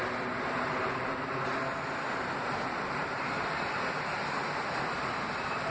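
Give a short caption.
Vintage IRT Lo-V subway train running through the station without stopping: a steady, loud rumble of the cars passing close by.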